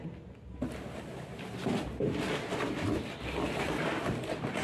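Plastic packaging crinkling and rustling, with cardboard box flaps being handled, as a parcel is unpacked by hand; the rustling starts about half a second in.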